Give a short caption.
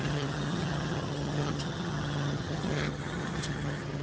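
Truck engines running under heavy load, revving with a pitch that rises and falls over and over, as a pickup strains on a tow strap to drag a semi-truck stuck in mud. Scattered sharp clicks are heard throughout.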